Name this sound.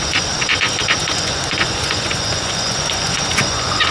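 scraper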